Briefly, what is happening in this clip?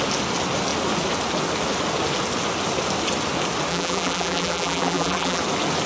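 Steady rain, an even hiss of falling water with faint scattered drop ticks and no breaks.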